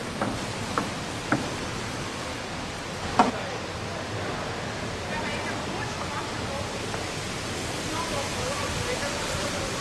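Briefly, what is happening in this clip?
Indistinct talking over a steady background hum in an indoor velodrome.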